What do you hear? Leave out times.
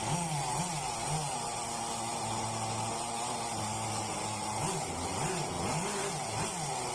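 Kyosho truggy's two-stroke nitro glow engine running as its carburettor is tuned.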